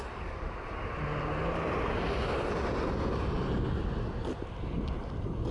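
A vehicle passing on the road, its tyre noise swelling to a peak about halfway through, with wind rumbling on the microphone.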